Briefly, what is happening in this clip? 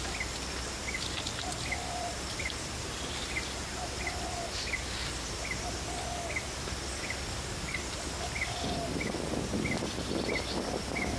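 Outdoor birds and insects.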